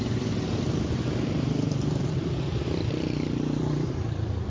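Several quarter midget race cars with single-cylinder Briggs & Stratton Animal engines, running together as the pack goes past on the dirt oval.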